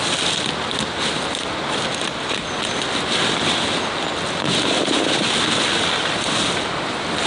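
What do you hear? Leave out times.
Rustling and crackling of ginger stalks and leaves being pulled up and gathered by hand.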